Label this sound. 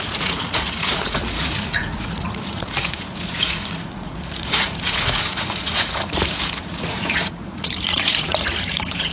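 liquid pouring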